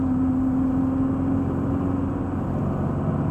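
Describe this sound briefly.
Pontiac Fiero's mid-mounted engine heard from inside the cabin under hard driving, its note changing pitch several times as revs rise and fall through the gears, over steady road and wind noise.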